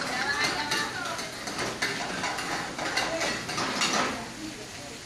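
Metal spoon clinking and scraping against a frying pan on a commercial gas stove, in a few short clicks, under background kitchen voices.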